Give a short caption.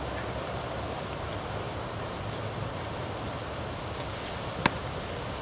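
Footsteps through dry fallen leaves and grass.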